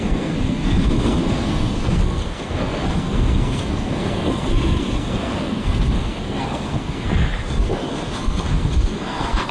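Wind buffeting the camera microphone in gusts over the wash of small waves running up the sand and swirling around rocks.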